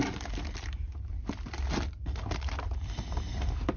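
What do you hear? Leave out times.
Clear plastic bag around a Stihl AL 301 battery charger crinkling and rustling in long stretches as it is handled and pulled off.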